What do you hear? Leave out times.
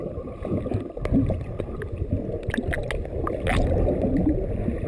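Muffled underwater sound of water churned by swimmers, heard through the camera's waterproof housing: a dense low gurgling rumble with bubbly little glides and scattered sharp clicks.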